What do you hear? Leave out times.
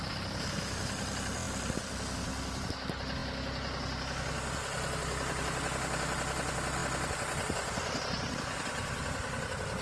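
John Deere 5303 tractor's three-cylinder diesel engine idling steadily.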